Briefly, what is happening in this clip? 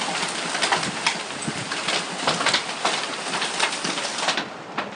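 Hailstorm with heavy rain: a dense, irregular clatter of hailstones hitting the ground and a wooden deck over a steady rush of rain.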